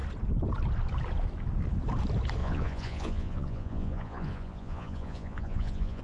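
Kayak on a flowing creek: irregular paddle dips and water splashing against the hull, over a steady low rumble of wind on the microphone.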